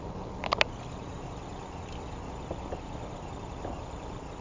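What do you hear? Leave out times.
Crickets trilling in a steady, high, even chorus at dusk.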